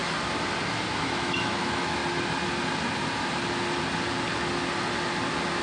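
Steady ventilation hum with a faint steady tone running under it, and one short high click about one and a half seconds in.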